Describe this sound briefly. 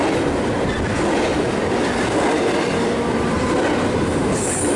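Double-stack intermodal freight train passing close by.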